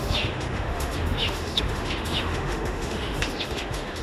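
Small birds chirping: short, high calls that each slide quickly down in pitch, coming irregularly about two a second, over a steady background hiss.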